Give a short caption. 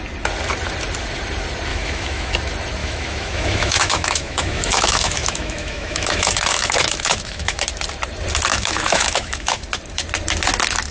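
A car engine idles as a low rumble while its tyre slowly crushes things, with a few scattered pops and squelches.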